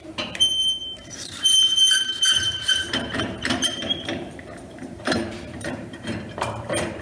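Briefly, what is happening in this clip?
The wheel balancer's quick-release hub nut is spun off the threaded shaft.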